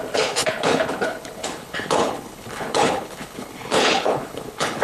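A series of sharp knocks, about one a second, as round loaves in dark baking pans are handled and the pans bump together.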